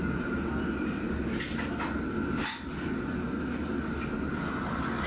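Steady noise of commercial wok burners and the kitchen extraction hood running, with a few sharp clanks of wok and utensils.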